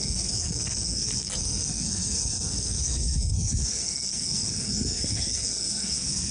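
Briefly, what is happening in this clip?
Insects singing steadily in a high-pitched band.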